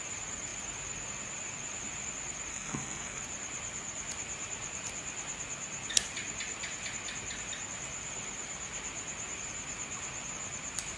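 Steady, evenly pulsing high-pitched trill of an insect. About five and a half seconds in comes a sharp click and then a few faint ticks as a metal split ring is worked round onto the jig.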